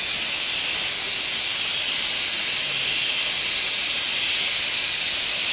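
Rotary bottle filling-and-capping monoblock running, giving a steady loud hiss of gas or air with no distinct knocks or rhythm.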